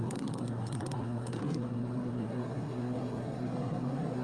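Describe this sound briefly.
Alfa Romeo MiTo's engine and road noise heard from inside the cabin under acceleration on track.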